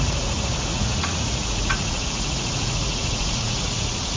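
A few sharp clicks as a hitch bike rack's frame clamp is handled and positioned: a loud one right at the start, then two fainter ones about a second and two seconds in. They sound over a steady high hiss of insects.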